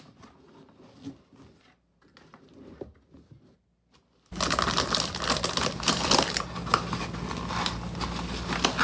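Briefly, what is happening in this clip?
A cardboard box being opened and handled, with faint rustles and light taps.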